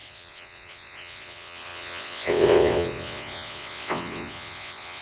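Split moong dal frying in hot oil in a steel kadai: a steady sizzle, briefly louder about two and a half seconds in.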